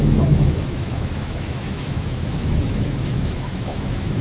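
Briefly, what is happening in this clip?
Steady rain hissing during a thunderstorm, with low thunder rumbling in several swells.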